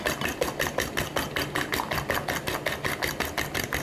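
A metal fork beating eggs in a ceramic bowl, clinking against the bowl's side in quick, even strokes, about seven a second.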